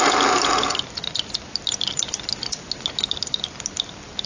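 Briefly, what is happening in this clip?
Radiator bleed valve opened with a bleed key, hissing steadily as the pressure escapes from the isolated radiator.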